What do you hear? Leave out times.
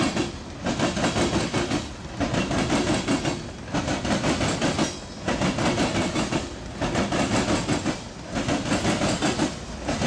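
A CSX coal train passing close by.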